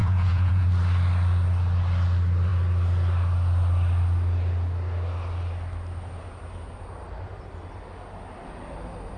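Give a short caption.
Cessna 208 Caravan single-engine turboprop at takeoff power.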